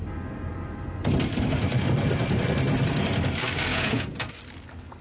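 Aluminum boat hull grinding and scraping over a gravel river bank as the boat is run ashore. The grinding starts suddenly about a second in and lasts about three seconds, over the low steady hum of the boat's motor.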